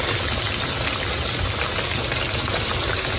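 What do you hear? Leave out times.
Fish steaks cooking in a wide aluminium pan of oily sauce, the sauce bubbling steadily with a fine, even crackle of small bubbles.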